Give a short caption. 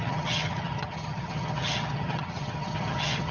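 NuPulse milking machine at work: a steady hum from the vacuum pump.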